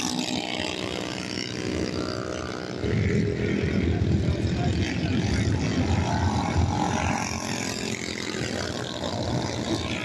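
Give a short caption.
Minibike engines racing as a pack, several small engines running at high revs at once. Their pitch rises and falls in waves as the bikes rev through the turns and pass by.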